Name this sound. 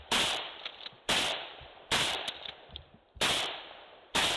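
shotgun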